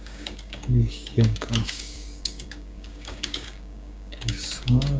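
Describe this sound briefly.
Typing on a computer keyboard: irregular keystrokes in short runs as text is entered.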